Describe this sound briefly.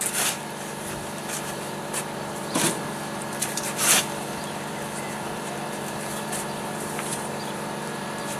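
A spade digging soft sand from a bulk bag, heard as a few short scrapes and knocks, over a steady mechanical hum.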